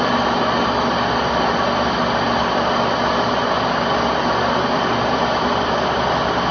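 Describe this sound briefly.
Kearney & Trecker horizontal milling machine running steadily, its arbor-mounted slab mill cutting across a cast iron part: a constant machine drone carrying several held tones.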